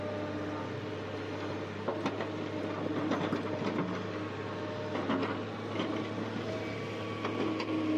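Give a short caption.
JCB JS175 excavator's diesel engine running steadily under working load, heard from the operator's cab.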